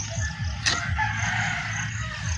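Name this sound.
rooster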